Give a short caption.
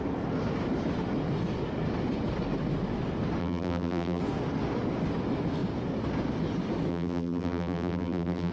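Electric commuter trains running on the Chūō Line tracks below.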